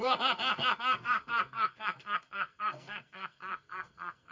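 A long, theatrical villain's laugh, 'ha-ha-ha' about five times a second, slowing and getting quieter toward the end.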